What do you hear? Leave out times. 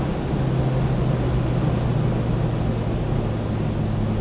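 In-cabin sound of a VW Golf 2 GTI's 1.8-litre four-cylinder engine running hard at steady high revs at speed, under a constant rush of road and wind noise.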